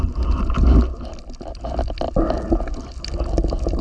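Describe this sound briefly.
Water sloshing and gurgling close to the microphone, with uneven swells and a steady crackle of small clicks throughout.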